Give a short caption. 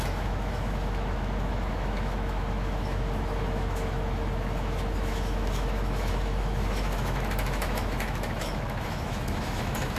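Scania CN230UB single-decker bus heard from inside the saloon while under way: steady diesel engine drone and road rumble.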